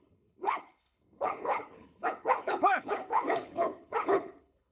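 Tibetan Mastiffs barking: one bark, then a rapid run of about ten deep barks, and another near the end.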